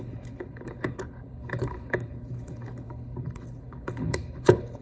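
Irregular light metallic clicks and taps from a feeler gauge being worked against the throttle stop and linkage of a Mercedes 560SEL throttle body while the closed-throttle switch gap is set. The sharpest click comes near the end, over a low steady hum.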